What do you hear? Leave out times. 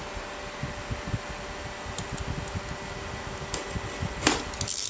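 A cardboard box is being handled and cut open: small rubbing and tapping of the card.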